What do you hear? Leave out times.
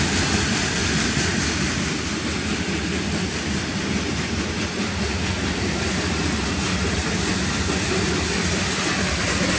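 Cars of a manifest freight train rolling past close by.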